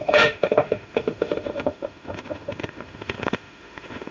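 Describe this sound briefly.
Handling noises at close range.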